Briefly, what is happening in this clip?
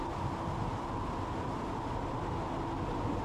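Water rushing steadily through a water slide's runout pool, over a constant low hum.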